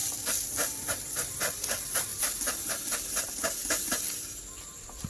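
Marinated meat sizzling on a hot barbecue grill: a loud hiss with rapid crackles, about four or five a second, that dies down about four seconds in.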